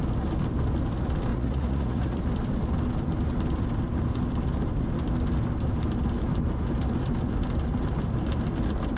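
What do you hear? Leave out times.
Automatic car wash heard from inside the car's cabin: water spraying and drumming on the roof and windshield over a low steady rumble.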